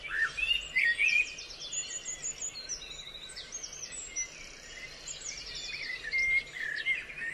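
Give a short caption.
Several birds chirping and trilling, with many short calls overlapping one another.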